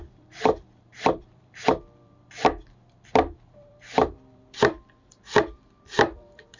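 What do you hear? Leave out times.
Kitchen knife slicing a rolled sheet of daikon radish into fine strips on a wooden cutting board.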